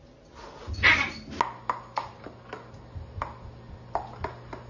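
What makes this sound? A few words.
dog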